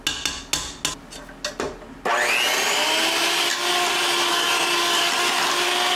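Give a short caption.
Electric hand mixer beating boiled sweet potatoes and their cooking water in a stainless steel pot, its motor running with a steady hum.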